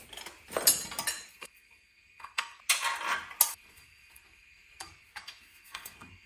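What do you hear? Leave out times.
Power impact wrench hammering in several bursts.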